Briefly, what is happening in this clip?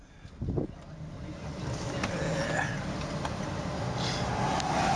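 A vehicle door slams shut with a sharp knock, and the steady wind noise drops away for a moment.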